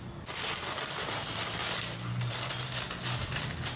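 Baking paper crinkling and rustling as it is handled, with light clicks and taps from an aluminium cake pan set down on it, from about half a second to about three seconds in.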